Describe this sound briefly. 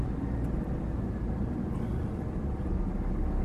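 Scania R450 truck's diesel engine running with road noise, a steady low rumble heard from inside the cab.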